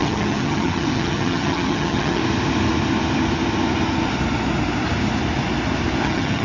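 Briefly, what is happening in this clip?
Diesel engines of two JCB 3DX backhoe loaders running steadily under load while they dig soil with their backhoe arms, a constant drone.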